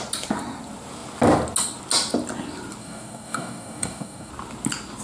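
Sharp clicks and knocks, loudest around one and a half seconds in: a plastic water bottle being handled and set down on the table, then a fork clicking against a metal baking pan a few times.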